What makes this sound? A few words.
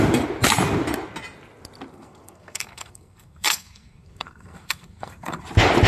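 shotgun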